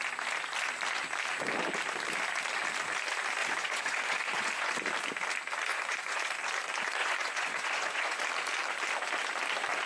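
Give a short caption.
Audience applauding steadily, a dense patter of many hands clapping through a long ovation, with a few voices calling out in the crowd.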